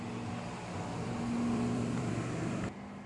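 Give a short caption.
A motor vehicle's engine passing by.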